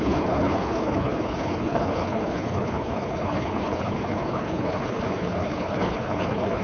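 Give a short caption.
MTR M-Train subway car running through a tunnel, heard from inside the car: a steady rumble of wheels and running gear.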